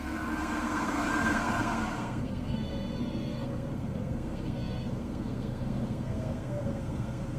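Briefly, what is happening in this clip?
RBS Be 4/10 tram approaching through a curve.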